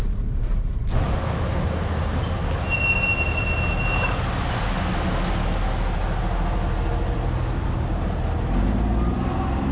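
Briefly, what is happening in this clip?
Steady low rumble of an airliner heard inside the cabin as it rolls along the runway with its spoilers raised.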